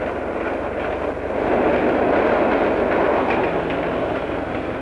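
Passenger train running past along a raised railway embankment: a steady rushing rumble that swells to its loudest about halfway through, then eases.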